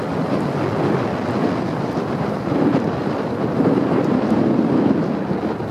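Steady rushing of wind over the microphone during a ski run, mixed with skis sliding over groomed snow.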